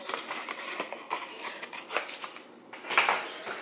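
Rummaging through makeup products: scattered small clicks and light rustling of containers being moved, with a brief louder sound about three seconds in.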